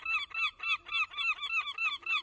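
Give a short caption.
Gull calling.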